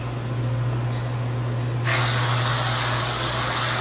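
Aerosol can spraying foam onto a paper plate: a steady hiss that starts suddenly about two seconds in and keeps going.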